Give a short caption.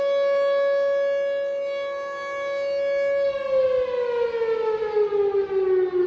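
Federal Enterprises Thunderbolt 1000 single-tone chopper siren sounding its steady alert tone, swelling and fading as the horn rotates.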